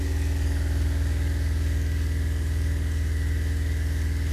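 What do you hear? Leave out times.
SVS SB13-Ultra subwoofer playing a 20 Hz test tone at full volume: a steady low drone with a stack of overtones, its 13-inch driver making long strokes while the cabinet stays quiet.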